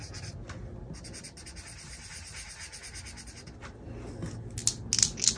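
Marker scribbling on paper in rapid back-and-forth strokes, colouring in squares on a printed game sheet; it pauses briefly twice. A few sharp clicks come near the end.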